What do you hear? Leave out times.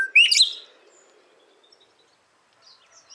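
Cacique singing.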